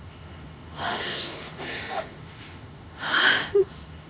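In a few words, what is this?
gasp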